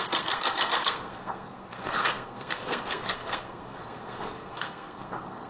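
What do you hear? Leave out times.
Smith Corona electric typewriter typing: sharp key strikes in short irregular bursts separated by pauses.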